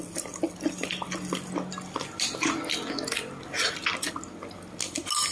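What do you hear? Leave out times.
Eating sounds at a table: a spoon and fingers clicking against a china plate while crispy fried chicken is picked at and chewed. Scattered light clicks.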